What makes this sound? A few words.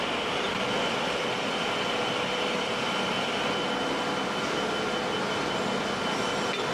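workshop machinery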